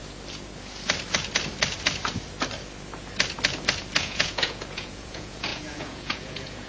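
Typewriter keys clacking in two quick runs of about five strokes a second, then a few scattered strokes.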